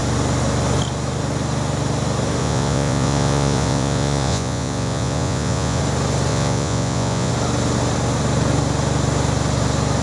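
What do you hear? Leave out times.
Chicago Pneumatic CP69 pneumatic rock drill working in granite.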